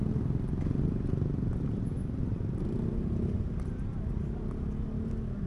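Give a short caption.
Busy street ambience: motor vehicle and motorcycle engines running steadily, with people's voices mixed in.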